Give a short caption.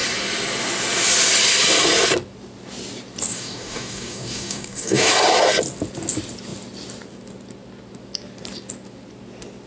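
Handling noise right at the phone's microphone: long stretches of rustling and rubbing, hiss-like and loudest in the high range, broken by pauses.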